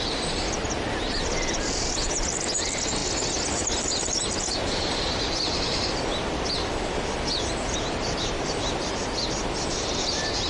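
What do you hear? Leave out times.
Nature ambience.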